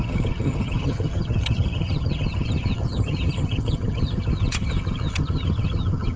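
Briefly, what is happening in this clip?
A small engine running steadily with an even, fast pulse.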